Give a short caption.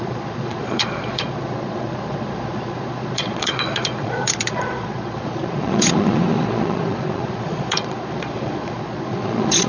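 Scattered sharp metallic clicks from a socket wrench being worked on the water-pump bolts threaded into the aluminum engine block. There are about a dozen clicks, some singly and some in quick clusters, over a low steady background.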